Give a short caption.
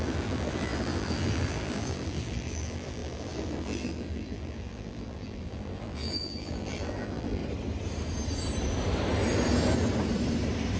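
Union Pacific manifest freight train's cars rolling past close by: a steady rumble and clatter of steel wheels on the rails that swells and eases as the cars go by, with a few brief high wheel squeals.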